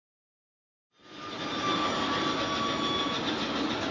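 Big Thunder Mountain mine-train roller coaster running on its track during test runs. It fades in a little over a second in and then holds steady, with a thin high whine running through it.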